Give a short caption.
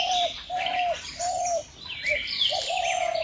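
Birds calling.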